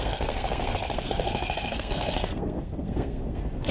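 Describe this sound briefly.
Airsoft electric rifle firing on full auto.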